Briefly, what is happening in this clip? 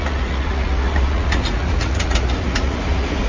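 Scattered sharp plastic and metal clicks and taps as a sandwich toaster's thermostat switch and housing are fitted back together by hand.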